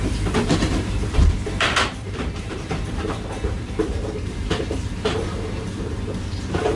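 Steady hum of a kitchen extractor fan with scattered clicks and rustles as food is handled and packed into a plastic bag; a louder clatter and rustle comes about one to one and a half seconds in.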